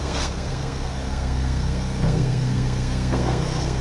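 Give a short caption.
Steady low mechanical hum, like an idling motor.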